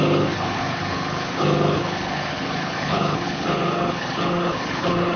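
Hydraulic press running while its ram pushes down on a thick steel armour plate to straighten it. A steady mechanical hum swells into a pitched drone in short, irregular bursts of about half a second as the press is worked.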